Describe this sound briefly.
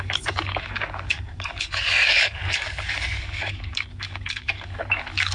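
Close-miked eating: noodles slurped in repeated bursts and chewed.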